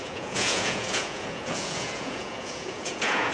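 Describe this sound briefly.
Industrial production machinery running with a steady mechanical din and low hum, broken by several short hissing bursts.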